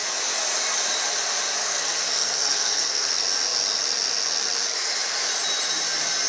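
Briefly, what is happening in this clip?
Ryobi angle grinder running with a high whine, its disc grinding into wood to shape a carving.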